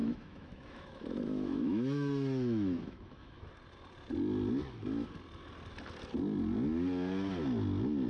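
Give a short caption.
Husqvarna TE 300 two-stroke enduro motorcycle engine being ridden hard. It revs up and eases off over and over.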